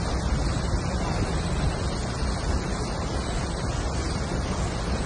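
Loud, steady rushing noise with a heavy low rumble: wind buffeting the microphone while moving through floodwater, with water rushing past.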